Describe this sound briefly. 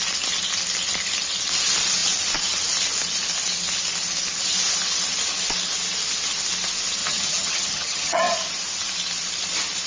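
Raw prawns frying in hot oil in a wok.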